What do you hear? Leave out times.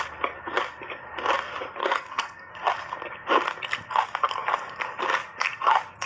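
Close-up crunching of ice coated in matcha powder being chewed.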